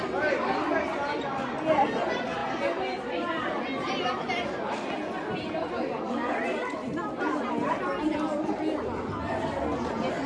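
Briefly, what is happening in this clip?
Indistinct chatter of many people talking at once in a large room, a steady babble of overlapping voices.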